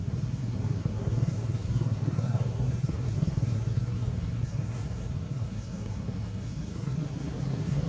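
Outdoor ambience: a steady low rumble that swells a little near the end, with faint high chirps repeating roughly once a second.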